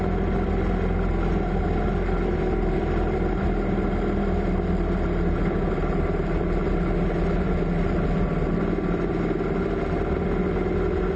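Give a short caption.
Touring motorcycle engine running steadily at cruising speed, heard from on board the bike along with road and wind noise.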